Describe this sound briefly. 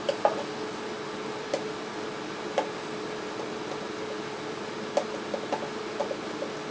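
Palette knife working oil paint on a panel: scattered, irregular light clicks and taps of the blade against the surface, over a faint steady hum.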